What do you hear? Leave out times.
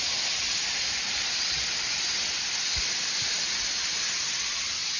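Small waterfall, a thin veil of water falling down a rock face into a pool, making a steady hiss.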